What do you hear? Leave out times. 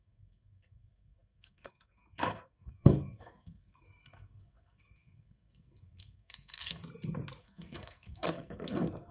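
Handling noise from an open tablet.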